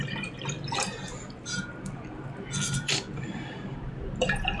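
Apple juice being poured from a glass jug into a cup: faint trickling and dripping, with a sharp click about three seconds in.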